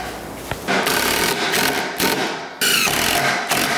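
Cordless Makita driver driving screws into three-quarter-inch plywood, in two short runs of about a second each with a mechanical, ratcheting sound.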